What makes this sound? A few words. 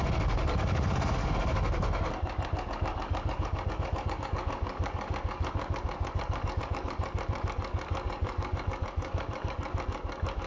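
motorcycle engine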